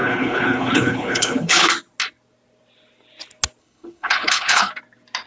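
Small CNC lathe cutting plastic stock, running with a steady hum of several tones, which stops suddenly about two seconds in with a short clatter. After that come scattered clicks and knocks.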